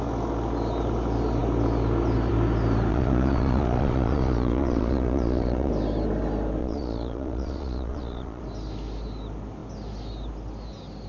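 Nestlings begging: a run of short, high, falling cheeps, about two a second, starting about half a second in and growing stronger. Under them a steady low rumble swells and then fades.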